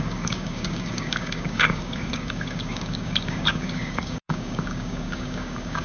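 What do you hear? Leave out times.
Cat lapping water from a glass bowl.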